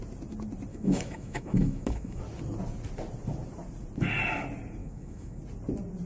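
A man's quiet breathing: a short, noisy breath out through the nose near the middle and a brief low hum near the end, after a few faint sharp clicks about a second in.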